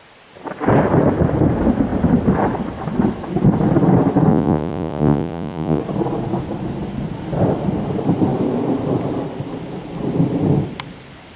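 Rolling thunder: a loud rumble sets in about half a second in and rolls on in waves for about ten seconds, then dies away near the end. A steady hiss of rain runs underneath.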